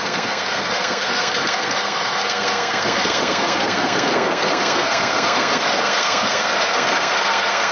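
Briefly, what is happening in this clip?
Tractor engine running steadily while its front-mounted hydraulic vine pre-pruning machine cuts through the canes, a dense, loud mechanical din with a steady low hum underneath.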